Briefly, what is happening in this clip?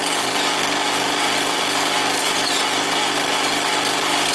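16mm film projector running: a steady, rapid mechanical clatter as the film is pulled through the gate, with a constant motor hum under it.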